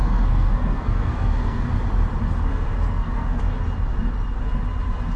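A moving vehicle's engine and road noise: a steady low rumble.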